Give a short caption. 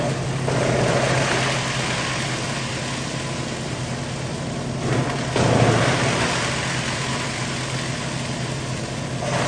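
Electric coconut-husk chipping machine running, its 5 HP motor humming steadily.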